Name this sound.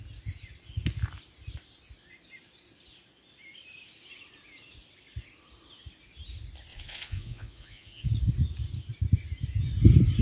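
wind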